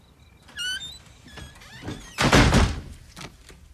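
A door squeaks briefly on its hinges with a rising pitch about a second in, then shuts with a loud thud about two and a half seconds in.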